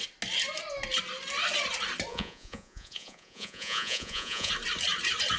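A wooden spoon stirring pancake batter in a mixing bowl: quick, irregular scraping and knocking of the spoon against the bowl.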